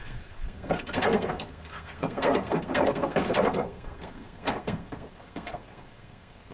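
Metal clicking and rattling around the carburetor's throttle linkage and accelerator cable as the cable is hooked in and worked, a run of clicks and short rattles that thin out after about five seconds.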